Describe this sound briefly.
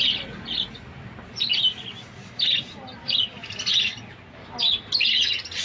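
Caged pet birds chirping.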